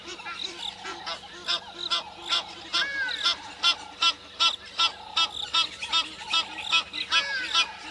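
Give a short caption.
Several birds calling at once.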